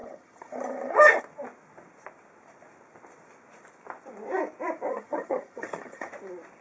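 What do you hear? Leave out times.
Young puppies whining and yelping while they play.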